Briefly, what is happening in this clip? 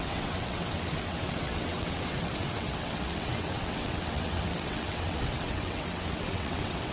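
Waterfall and a small cascade into a pond, a steady rush of falling water at an even level.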